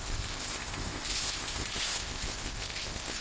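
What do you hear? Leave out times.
Shredded pecan wood chips and leaves pouring out of a plastic tote and pattering onto leaf-covered ground: an even rustle that swells a few times as the tote is tipped.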